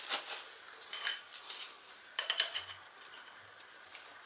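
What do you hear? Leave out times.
Metal tools clinking and clicking against a bicycle cassette as a lockring tool is seated in it and an adjustable wrench is fitted onto the tool.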